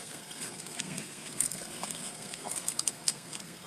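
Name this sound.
gravel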